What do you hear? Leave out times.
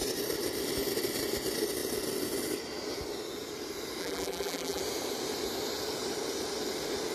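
Small gas torch flame burning with a steady hiss while it heats a seized brake drum on its axle shaft so the puller can break it free.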